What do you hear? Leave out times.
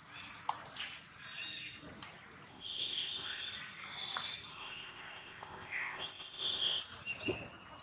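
Steady high buzzing of insects in the background.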